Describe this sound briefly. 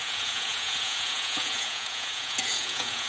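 Malabar spinach, vegetables and chana dal sizzling in hot oil in a kadai, a steady frying hiss, while a spatula stirs them.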